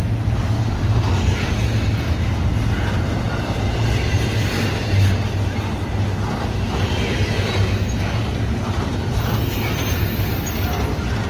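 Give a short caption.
Double-stack intermodal freight train rolling past: a steady rumble of steel wheels on rail from the container well cars going by.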